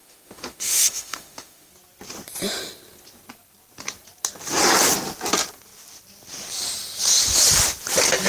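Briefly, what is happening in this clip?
Handling noise.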